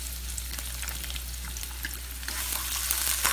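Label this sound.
frying garlic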